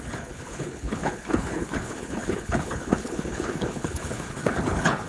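Wheeled alpine-slide sled rattling as it runs fast down the trough, with a dense string of irregular knocks and clatters over a steady rumble.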